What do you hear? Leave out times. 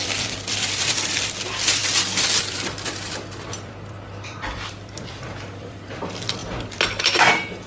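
Plastic wrap crinkling and rustling as pasta-dough sheets are handled on a kitchen counter.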